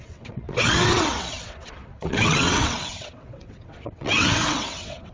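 Corded electric drill with a screwdriver bit driving screws in three short bursts of about a second each; in each burst the motor spins up and then winds down as the trigger is let go.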